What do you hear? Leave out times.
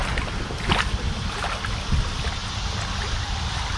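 Wind rumbling on the microphone over water lapping at the shoreline.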